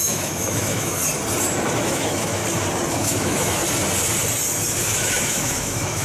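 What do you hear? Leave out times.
Bangladesh Railway intercity passenger train passing close by at speed: a loud, steady noise of coaches' steel wheels running on the rails, with a steady high hiss over it.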